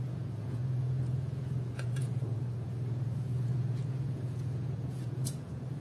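A steady low hum, with a few faint clicks of a metal slotted spatula against a ceramic plate as stir-fried squid is served.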